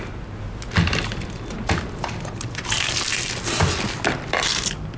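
Crisp fried chicken being bitten into and chewed. There are single sharp crunches about a second apart, with denser crackly crunching about three seconds in and again near the end.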